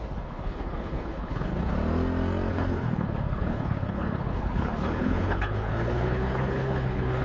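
Small scooter engine accelerating through traffic, its pitch rising twice, once about one and a half seconds in and again near the end, over steady road and wind noise.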